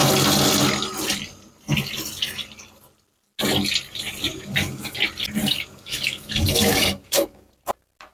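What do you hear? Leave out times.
Tap water running into a stainless steel sink, splashing over kombu sheets being rinsed by hand.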